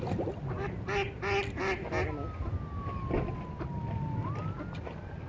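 Mallard duck quacking, about four harsh quacks in quick succession.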